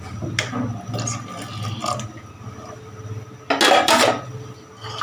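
Metal ladle stirring a thick broth in a metal pot, with small scrapes and clicks, then a louder clatter about four seconds in as the ladle knocks against the pot. A low steady hum runs underneath.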